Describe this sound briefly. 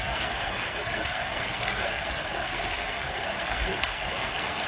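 Steady rush of flowing stream water, even and unchanging.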